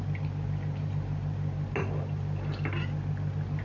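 A steady low hum, with a single sharp metallic clink of a steel ladle against a stainless steel pot about two seconds in, followed by a few faint small knocks.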